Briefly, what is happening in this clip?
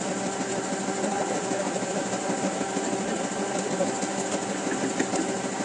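Printing press machinery running with a steady, even mechanical hum.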